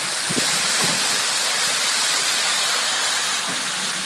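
Heavy rain pouring steadily, with a vehicle's tyres rushing and splashing through standing floodwater on the road. A couple of short soft knocks come about half a second and a second in.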